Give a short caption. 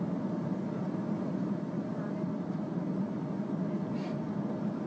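Steady drone of a jet airliner's cabin in flight: engine and airflow noise, deep and even, with a faint steady hum and a few faint ticks.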